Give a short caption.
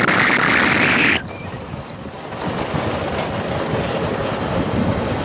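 Two-wheeler riding along a road: steady engine and road noise with wind on the microphone.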